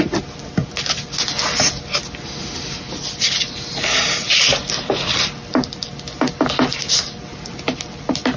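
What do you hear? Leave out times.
Light clicks and taps from a hand-turned paint-pouring turntable as the wet tile on it is spun.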